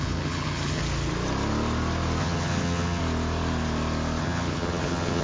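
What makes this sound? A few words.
ATV engine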